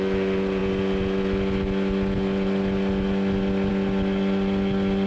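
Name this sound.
outboard motor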